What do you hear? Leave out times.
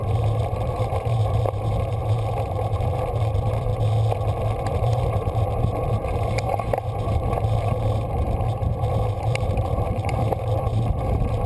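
Steady wind and tyre noise of a road bicycle being ridden.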